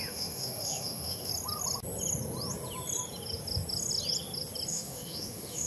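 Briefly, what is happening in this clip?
Tropical forest insects chirping in repeated pulsed trains over a steady high-pitched insect drone.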